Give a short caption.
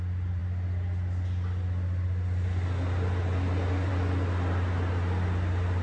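Short groups of quick, sharp taps, two to four at a time, from a hammer handle driving a Toyota 2TR-FE piston and its rings down through a ring compressor into the cylinder bore. Underneath is a steady low hum.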